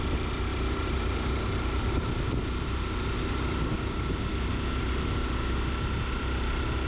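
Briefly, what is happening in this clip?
A vehicle's engine running steadily on the move, with road noise.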